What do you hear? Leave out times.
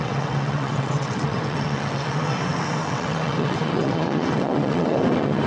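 Steady low rumble of outdoor traffic.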